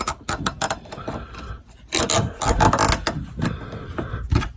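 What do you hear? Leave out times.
Plastic zip tie being threaded around a Honda Civic's seat belt height-adjuster rail and pulled through its head: scattered light clicks and rubbing.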